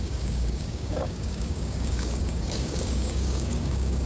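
Pig tongue sizzling on a charcoal grill, its fat dripping onto the hot coals, over a low steady rumble.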